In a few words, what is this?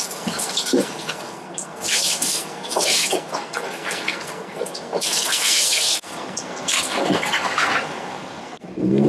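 poured water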